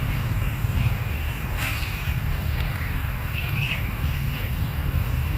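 Forest ambience: a steady high insect hum over a low rumble, with a few short high chirps about one and a half and three and a half seconds in.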